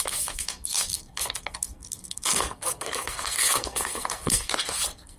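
A trading-card booster pack wrapper being torn open and crinkled by hand: a quick run of short tearing and rustling bursts that stops about five seconds in.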